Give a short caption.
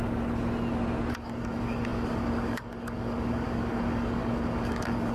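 An engine idling steadily with a low hum, with five short sharp clicks spread through it.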